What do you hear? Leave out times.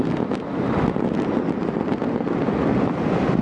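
Many fireworks and firecrackers going off at once: a dense, continuous stream of cracks and bangs.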